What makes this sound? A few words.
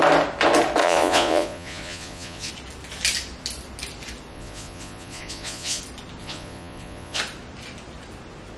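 packaging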